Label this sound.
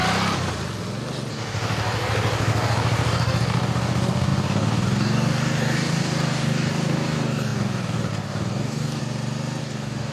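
motorcycle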